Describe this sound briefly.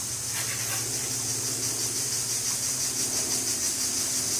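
Steady high-pitched buzzing of a forest insect chorus, pulsing slightly.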